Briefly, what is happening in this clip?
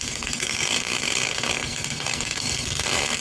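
Wire-feed welder arc crackling and spitting as a weld bead is laid on a steel bracket.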